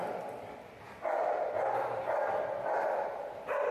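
Dogs vocalizing during rough play-wrestling: a string of short barks, about two a second, starting about a second in.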